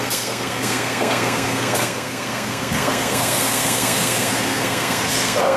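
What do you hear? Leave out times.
Mori Seiki MV-65/50 CNC vertical machining center running under power.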